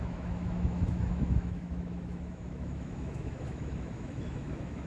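Downtown street traffic noise: a low rumble of vehicles, with a steady engine hum that fades out about one and a half seconds in.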